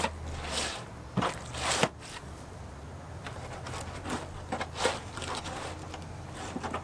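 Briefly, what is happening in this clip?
Fillet knife cutting and scraping through a sheepshead fillet, separating meat from ribs and tough scaled skin: a run of irregular short scrapes and clicks of the blade against skin, bone and the plastic table top.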